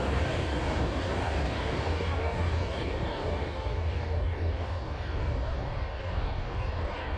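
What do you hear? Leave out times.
Freight train cars rolling past: a steady rumble and rattle of steel wheels on the rails.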